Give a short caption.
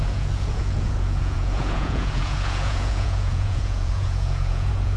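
Motorboat engine running steadily at trolling speed, a low drone under wind and water noise.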